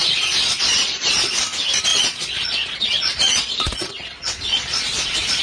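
A flock of budgerigars chattering and chirping continuously, with a single sharp snip of hand shears cutting galvanised wire about three and a half seconds in.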